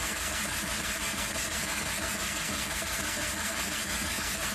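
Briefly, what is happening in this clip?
2015 Subaru Forester's 2.5-litre flat-four cranked on the starter with the accelerator floored so no fuel is injected, priming the oil system.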